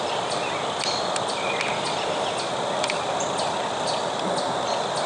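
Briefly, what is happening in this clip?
Woodland ambience: a steady hiss with a faint, even high-pitched hum, broken by scattered short sharp clicks and ticks.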